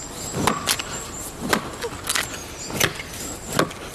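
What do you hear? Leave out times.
Axe chopping a felling notch into the trunk of a dry, dead-standing Scots pine.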